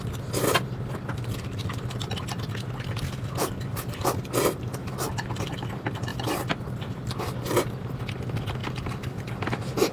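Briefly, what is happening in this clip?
A person eating: irregular chewing and crunching, with short sharp clicks now and then, over a faint steady low hum.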